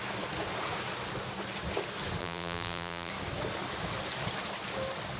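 Steady wind rushing over the microphone and choppy water washing around a motorboat, with a low steady engine hum underneath.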